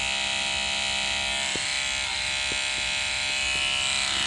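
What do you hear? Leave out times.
Electric toothbrush buzzing steadily, its back held against tomato and other flowers to vibrate them so they drop their pollen.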